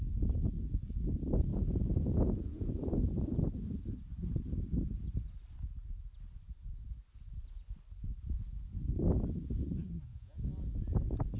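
Wind buffeting the microphone as a low, gusty rumble that swells and fades, strongest about half a second in and again near the end. A faint, steady high hiss of insects runs underneath.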